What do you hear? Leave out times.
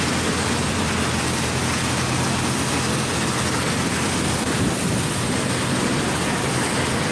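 Steady rushing noise of shipyard machinery in a dry dock, with a low even hum underneath that does not let up.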